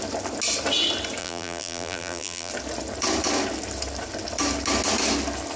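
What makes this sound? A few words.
spoon stirring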